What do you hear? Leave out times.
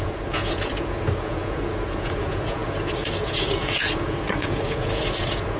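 Paper cards being handled and shuffled.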